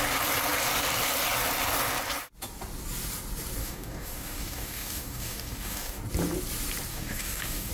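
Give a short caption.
Seaweed stems sizzling in a wok as they are stir-fried and turned with a wooden spoon.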